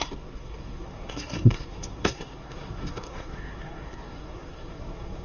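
Wood fire crackling under a cooking pot, with scattered sharp pops and clicks and a dull thump a little over a second in.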